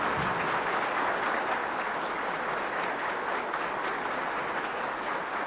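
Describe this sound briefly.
Audience applauding, a steady dense clapping.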